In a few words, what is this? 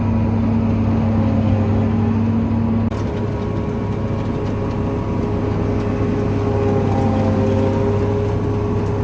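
engine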